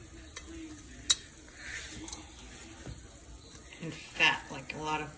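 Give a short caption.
Metal spoon scraping and clinking against a ceramic plate while wet sloppy joe meat is spooned onto hamburger buns. There are a few sharp clicks.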